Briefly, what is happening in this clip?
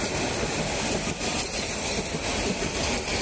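Diesel-hauled passenger train passing close by.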